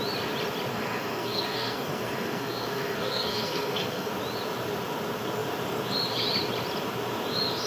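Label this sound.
animal call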